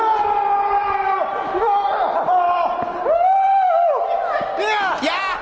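Two people screaming with joy: long held screams, breaking into short rising-and-falling whoops in the last two seconds.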